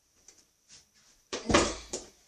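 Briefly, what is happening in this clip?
A few faint clicks.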